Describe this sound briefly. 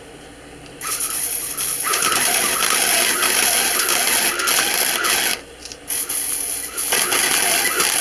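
Harbor Freight 90-amp flux-core MIG welder's arc crackling and sizzling as tack welds are laid on steel horse-panel wire.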